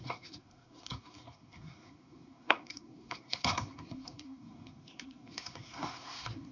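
Scissors snipping a paper sticker and fingers pressing and smoothing it onto a planner page: scattered soft clicks and taps with light paper rustling, one sharper click near the middle.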